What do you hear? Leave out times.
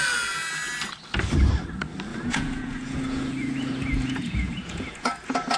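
A cast with a DC-braked baitcasting reel.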